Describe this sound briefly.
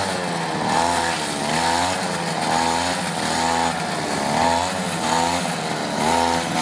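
Brush cutter's small engine running at high revs.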